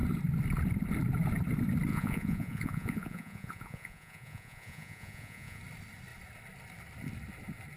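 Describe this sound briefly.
Scuba diver's exhaled bubbles gushing from the regulator, heard underwater through a camera housing.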